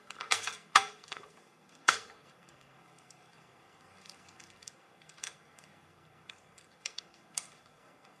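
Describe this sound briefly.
Plastic case of a Logitech K220 wireless keyboard being handled and pried apart.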